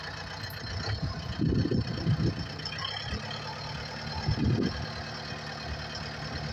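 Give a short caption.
Tractor engine running steadily.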